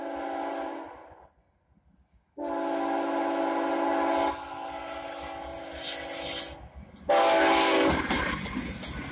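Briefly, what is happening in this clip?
CSX diesel locomotive air horn sounding the crossing signal.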